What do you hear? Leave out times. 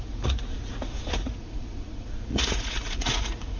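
Papers and plastic sleeves being handled, a few short crackles and clicks.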